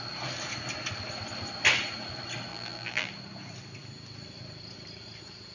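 Truck diesel engine idling low and steady, with a few sharp knocks over it, the loudest about one and a half seconds in.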